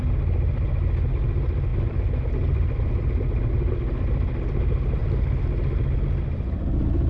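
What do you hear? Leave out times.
Sailboat's inboard engine running steadily under way.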